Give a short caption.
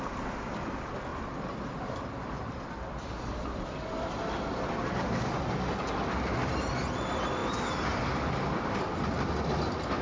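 City street traffic.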